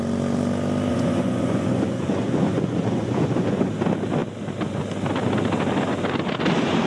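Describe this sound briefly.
Motorcycle engine running under acceleration.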